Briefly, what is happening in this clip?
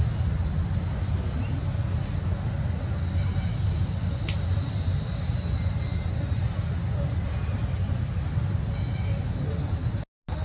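A steady, high-pitched chorus of insects shrilling without a break in rhythm, over a low rumble.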